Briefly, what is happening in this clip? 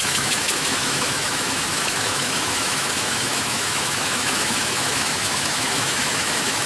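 A small mountain stream rushing steadily over rocks and a little waterfall.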